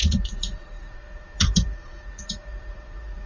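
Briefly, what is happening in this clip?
Computer mouse clicks and keyboard key presses: a dozen or so separate sharp clicks, several in quick pairs.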